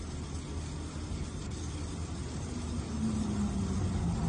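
A carbide insert rubbed in a circular motion on a wet 1000-grit diamond sharpening plate: soft, steady scrubbing over a low hum. From about two and a half seconds in, a low drone slides down in pitch and the sound grows a little louder.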